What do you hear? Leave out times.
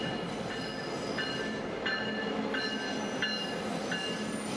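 Excursion train headed by F-unit diesel locomotives rolling past, its wheels squealing on the rails with steady high-pitched tones.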